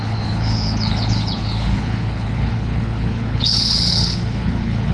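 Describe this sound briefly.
Outdoor ambience: a steady low engine-like hum with a few short bird chirps.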